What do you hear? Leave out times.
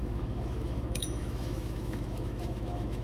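Hands scrubbing shampoo lather through wet hair at a salon shampoo bowl: soft wet squishing over a steady low hum.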